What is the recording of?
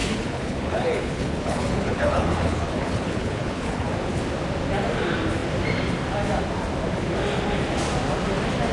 Medellin Metro Walla Calm AmbiX
Walla from a Medellin's metro station in a calm day AmbiX. Recorded with Zoom H3-VR.